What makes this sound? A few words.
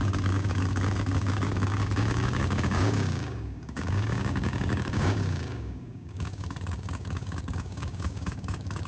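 car engine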